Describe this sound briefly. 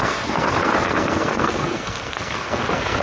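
Surf breaking and washing up a sandy beach in strong wind: a continuous loud rush that swells and ebbs with each wave, with wind buffeting the microphone.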